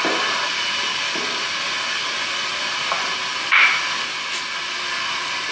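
Short holly stem pieces being set down and shuffled on a wooden disc: a few light wooden clicks and one sharp wood-on-wood knock a little past halfway, over a steady background hiss.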